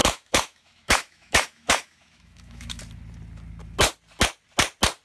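Pistol fired in rapid strings: six shots over about two seconds, then, after a pause filled by a low rumble, seven faster shots about a fifth of a second apart.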